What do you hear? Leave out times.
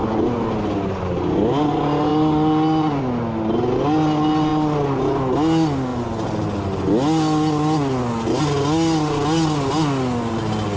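Small youth dirt bike engine heard close up from on board, revving up and down over and over as the rider accelerates and backs off, with a few longer stretches held at a steady pitch.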